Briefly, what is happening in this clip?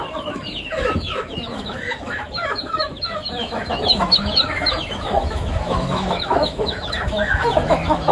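A flock of chickens feeding.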